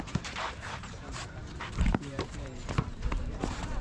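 Players calling out during a basketball game, with several sharp knocks from the ball on the hard court.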